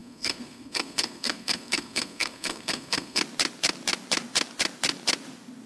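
Computer mouse clicked once, then clicked rapidly and evenly, about four clicks a second for some four seconds, refreshing a screen over and over.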